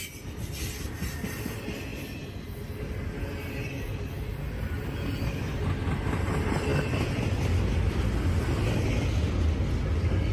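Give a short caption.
Double-stack intermodal freight train's container well cars rolling past at trackside: a steady low rumble of steel wheels on the rails.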